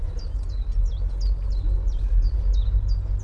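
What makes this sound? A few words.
bird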